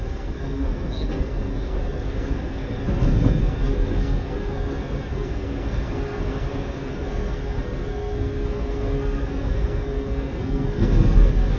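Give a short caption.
Electric train running on the track, with a steady low rumble of wheels on rail and a steady hum.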